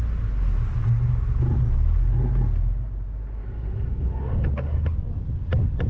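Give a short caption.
Open-top Moke car driving, its engine rumble mixed with rushing wind and road noise on a microphone held high above the car.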